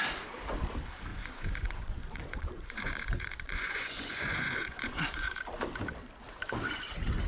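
Wind buffeting the microphone and water slopping around a small boat at sea, in uneven gusts, with a thin steady high whine through most of it.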